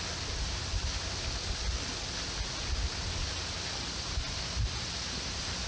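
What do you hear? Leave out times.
Steady rushing hiss of a pond fountain's spray, with a few short, soft low thumps.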